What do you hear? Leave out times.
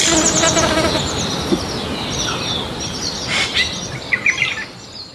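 Common starlings chirping at their tree-hole nest.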